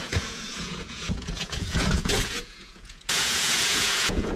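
Cardboard shipping box being cut open and unpacked: a knife working through the packing tape, cardboard scraping and knocking, then plastic wrapping rustling. A little past three seconds in comes a steady hiss lasting about a second.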